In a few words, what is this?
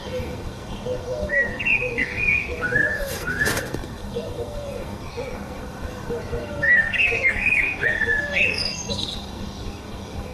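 bird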